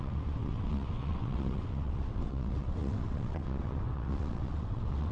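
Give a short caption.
Steady road noise of a car driving, with a deep rumble of wind on the microphone.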